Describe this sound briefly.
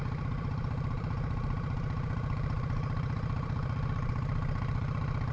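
Cruiser motorcycle engine running steadily at an even cruising speed while riding on a gravel road.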